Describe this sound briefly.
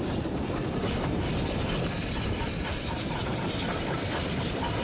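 Railway passenger carriage running along the track: a steady rumble and rattle of the coach on the rails.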